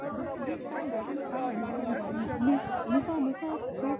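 Several people talking at once, their voices overlapping in a steady chatter.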